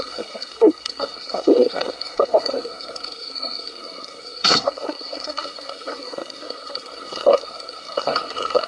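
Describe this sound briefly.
Underwater sound heard through the camera housing on a speargun.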